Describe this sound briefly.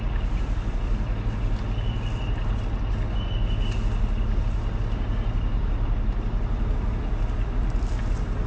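A car driving through city traffic: a steady low rumble of engine and road noise.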